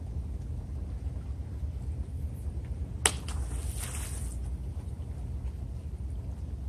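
Steady wind rumble on the microphone. About three seconds in, a fishing float rig hits the water with one sharp splash, followed by a brief spray hiss.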